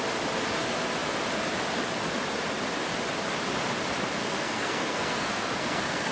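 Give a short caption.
Mountain stream and waterfall rushing.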